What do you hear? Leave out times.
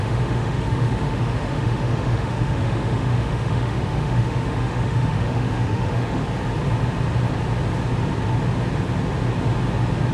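Steady low hum of a stationary JR West 285-series Sunrise Express sleeper train at a platform with its passenger door open, its onboard equipment running.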